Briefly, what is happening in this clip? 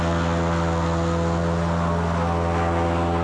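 Airboat's engine and aircraft-type propeller running at steady high speed, a loud even drone.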